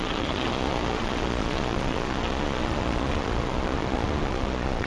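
Steady rushing noise of a bicycle rolling over a wet gravel road in rain and wind, with the tyres on the wet gravel and the weather blending into one even hiss and rumble.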